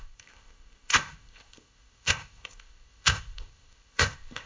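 Fingers poking and pressing a thick, putty-like green slime, giving sharp clicking pops as trapped air is pushed out, the loudest about once a second with fainter crackles between.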